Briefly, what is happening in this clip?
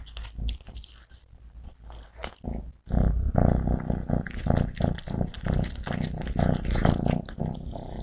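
Two kittens licking and chewing raw pork pieces stuck to a glass pane, with wet smacking and clicking, and low growling over the food.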